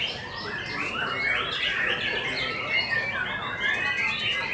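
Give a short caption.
White-rumped shama (murai batu) singing: a rapid, unbroken run of varied whistled notes.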